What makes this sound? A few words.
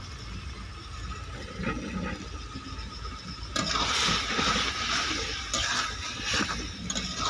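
frying pan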